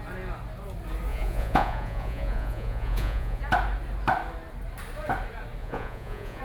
Traditional vegetable market, Binaural recordings, ( Sound and Taiwan - Taiwan SoundMap project / SoundMap20121115-28 )